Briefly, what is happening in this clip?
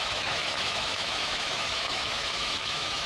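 Sliced onions frying in hot sausage fat in a metal pot: a steady sizzle, with a few short clicks of a metal slotted spoon against the pot.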